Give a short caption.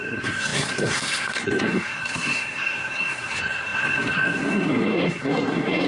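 Diesel freight locomotive's air horn sounding one long chord over the rumble and wheel clatter of a passing train.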